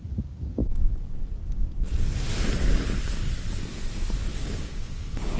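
Strong gusty wind roaring, with low rumbling buffeting on the microphone. About one and a half seconds in, a loud rushing hiss of the gusts sets in suddenly and carries on.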